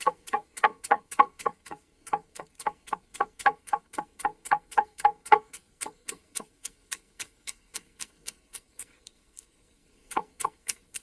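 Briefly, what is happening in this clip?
Cleaver chopping a banana blossom on a wooden cutting board.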